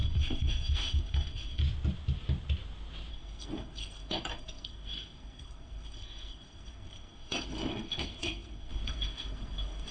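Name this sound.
dough patting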